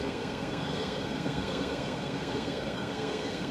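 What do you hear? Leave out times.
Florida East Coast Railway freight train's cars rolling past at steady speed: steel wheels on rail make a continuous rumble with steady high ringing tones over it.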